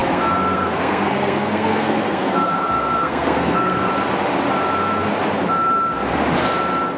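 Tamrock Toro 0010 underground mine loader's 13-litre six-cylinder diesel running steadily, with its reversing alarm beeping about once a second. A high whine slowly rises and drops back twice.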